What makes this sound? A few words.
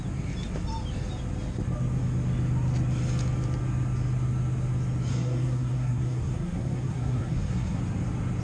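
motor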